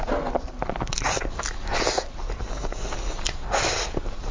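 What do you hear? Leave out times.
Close-miked eating sounds as a soft, cream-filled cake is bitten and chewed: irregular wet mouth clicks, lip smacks and squishy chewing.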